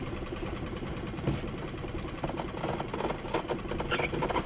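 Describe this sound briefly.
Boat engine idling steadily.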